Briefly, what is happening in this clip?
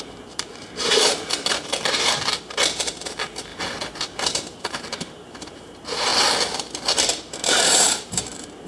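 A rubber spatula scraping and tapping as whipped frosting is scooped from its tub and spread across a cake layer: short, irregular clicks and scrapes.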